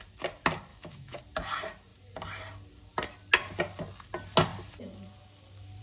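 Wooden spatula scraping and clacking against a wok as it stirs thick, nearly finished grated-carrot halwa. The scrapes and knocks come irregularly and die away about four and a half seconds in.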